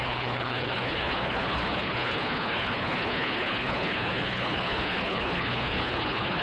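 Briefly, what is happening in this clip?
Loud, steady rushing drone of an electric RC glider in flight, picked up by its onboard camera.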